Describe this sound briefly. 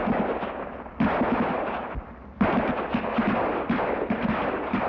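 Heavy, irregular gunfire from many guns: shots in quick runs that often overlap, so their echoing tails run together.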